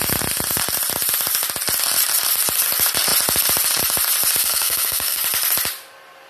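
MIG welding arc, solid wire shielded with argon, crackling with a rapid, irregular stream of pops until it stops about five and a half seconds in. The welder judges the voltage too low at this setting (7.5 on the dial, 85 A): the puddle is not melting enough.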